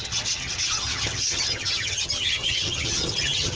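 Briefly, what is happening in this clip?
Many small cage birds chirping and twittering continuously in an aviary, with scattered sharp clicks, over a low steady rumble.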